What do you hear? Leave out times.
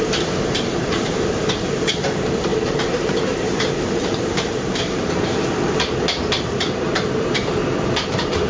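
A metal spatula repeatedly scraping and clanking against a steel wok as noodles are stir-fried, many sharp knocks in an uneven rhythm, over a steady roar from the wok's gas burner.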